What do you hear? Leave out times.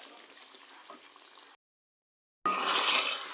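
Wooden spatula stirring and scraping chicken curry around a metal pot, with knocks against the pot and the sauce bubbling and sizzling as it is cooked down over a high flame to dry off the water.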